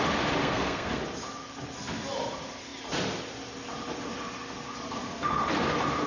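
A bowling ball thuds down on a wooden lane and rolls, then hits the pins with a crash about five and a half seconds in.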